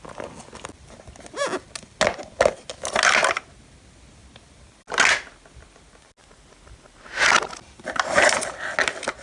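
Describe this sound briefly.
Outer wrapping of a golden Mini Brands capsule ball being torn and peeled off by hand: irregular crinkling and sharp clicks.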